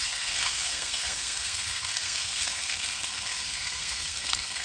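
Snake gourd and potato pieces in oil and ground spices sizzling quietly and steadily in a wok as they sauté on medium heat, with one small tick about four seconds in.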